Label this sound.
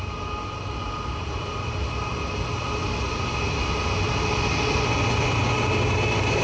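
freight train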